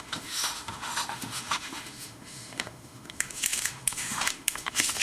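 Pages of a Bible being leafed through by hand: a run of irregular paper rustles and crinkles with small clicks.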